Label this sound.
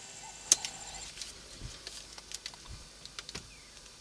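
clicks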